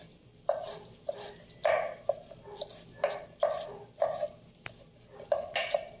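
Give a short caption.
A kitchen knife chopping rehydrated soy on a wooden cutting board.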